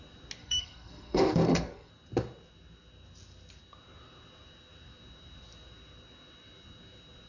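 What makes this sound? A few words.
curing light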